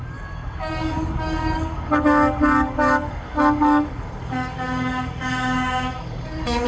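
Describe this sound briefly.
Trucks' air horns sounding over the low rumble of passing diesel trucks.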